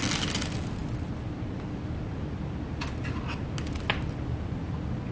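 Small finch seeds pattering and rustling into a clear acrylic feeder tray for about a second, followed by a few faint light clicks.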